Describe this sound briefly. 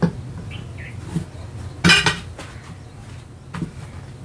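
Iron tyre levers knocking and scraping against the steel wheel rim of an auto-rickshaw as the tyre bead is levered back on: scattered metal clinks.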